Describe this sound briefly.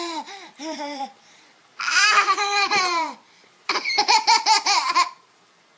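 A baby laughing hard in about seven bouts of high-pitched giggles with short pauses between them. Each bout is a quick run of laughs that falls in pitch.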